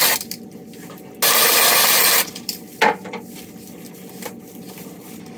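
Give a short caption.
Aerosol can of green temporary hair-colour spray hissing in bursts.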